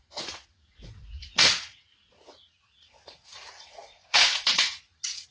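Sharp cracks and knocks of wood from fallen tree branches being worked: a loud one about one and a half seconds in, then a quick run of four near the end.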